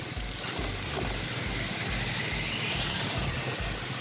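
A motor scooter running at road speed, heard from the rider's seat: a steady rush of engine, wind and road noise with a low throb repeating a few times a second.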